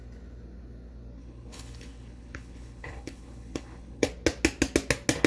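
Spatula knocking and scraping against a cast-iron skillet while working under a quesadilla: a rapid run of sharp taps, about four or five a second, starting about four seconds in, over a low steady hum.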